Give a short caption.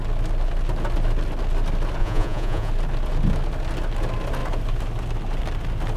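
Heavy rain falling, with scattered raindrop ticks over a steady low hum.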